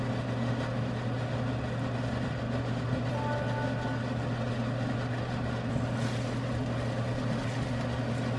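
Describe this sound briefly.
Pork belly sizzling in a frying pan over a steady low hum, with a spatula now and then scraping and stirring in the pan.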